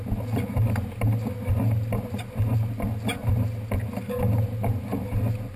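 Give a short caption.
Rumbling and rattling of a bicycle being wheeled along wet pavement, picked up through a handlebar-mounted camera, with many small clicks and knocks.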